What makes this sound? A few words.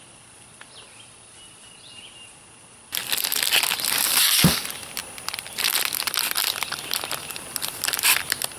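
plastic bag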